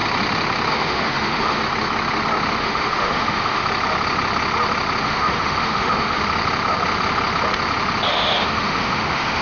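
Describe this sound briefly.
Fire truck's diesel engine running steadily, with voices of people nearby underneath.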